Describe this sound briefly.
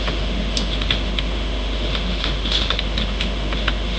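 Handling noise as a sheet of lined paper is held up to the webcam and moved: sparse light clicks.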